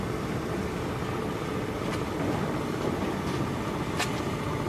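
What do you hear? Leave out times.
Steady low engine rumble from passing boats, mixed with water wash.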